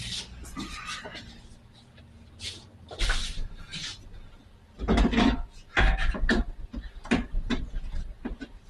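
A 3-row aluminum radiator being handled and worked down into a car's engine bay: irregular knocks, scrapes and rubbing as it is shifted and fitted, busier and louder in the second half.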